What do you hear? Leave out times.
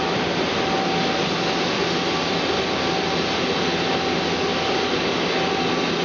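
2006 Mazak QTN-200MS CNC lathe running under power: a steady whine over an even mechanical hum.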